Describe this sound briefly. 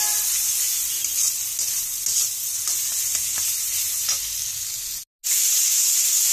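A masala paste of onion, garlic, ginger and green chilli, with ground spices, sizzling steadily as it fries in oil, while a spatula stirs it and scrapes and taps the pan in sharp clicks. It is being cooked down until the oil separates.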